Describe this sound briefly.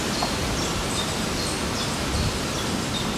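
Steady woodland background hiss with faint high bird chirps.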